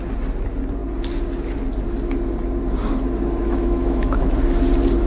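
Steady low hum with two held tones and an even background noise, growing slowly louder, with no speech.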